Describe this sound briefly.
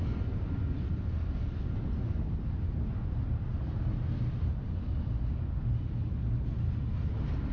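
Double-stack intermodal train's well cars rolling past at speed, a steady low rumble of steel wheels on rail.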